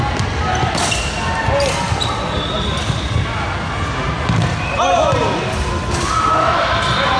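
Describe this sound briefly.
Longsword fencing bout on a gym floor: footwork thuds and a few sharp impacts.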